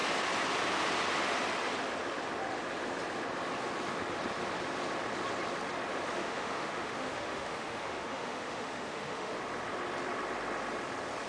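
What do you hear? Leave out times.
Venice water taxi motorboat under way: a steady engine drone mixed with water rushing past the hull.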